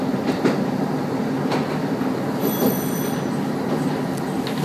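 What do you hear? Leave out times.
KiHa 54 diesel railcar running along the line, heard from inside the cabin: the steady low drone of its diesel engine and running gear, with a few faint irregular clicks from the wheels on the track.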